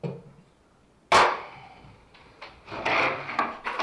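A plywood board being handled: a light knock, then a loud sharp wooden bang about one and a half seconds in, followed by a run of scraping and knocking near the end.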